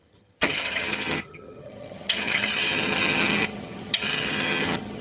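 High-voltage arc drawn from a neon sign transformer (8 kV, 375 mA) at half output: it strikes suddenly about half a second in as a loud mains buzz with a hiss. It breaks and restrikes, sounding in three spells with quieter gaps, and ends with a sharp click near the end.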